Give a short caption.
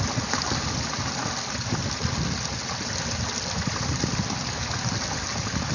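Outdoor ambience: a steady rushing, trickling noise of running water.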